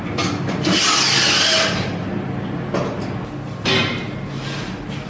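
Cordless drill running in one short burst of under a second, about a second in, followed by a single sharp knock of metal or tool handling a few seconds later.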